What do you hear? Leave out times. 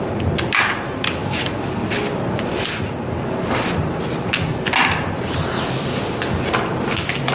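Casino chips clicking together and playing cards being slid and dealt on a blackjack table's felt.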